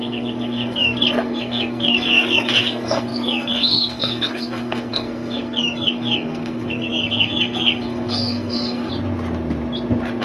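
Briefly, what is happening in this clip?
Four-week-old chicks peeping in runs of short falling peeps while they dust bathe in sand and dirt.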